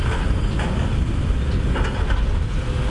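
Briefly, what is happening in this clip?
Heavy diesel construction machinery running steadily at work, with occasional sharp metallic knocks and a faint thin whine that comes and goes.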